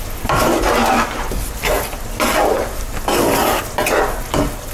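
Wooden spatula stirring and scraping a thick, sticky beetroot halwa mixture around a nonstick frying pan in repeated strokes, with the odd knock of the spatula against the pan.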